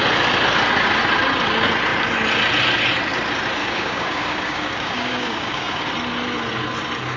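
Diesel engine of a Mahindra Novo tractor running steadily, a continuous low rumble.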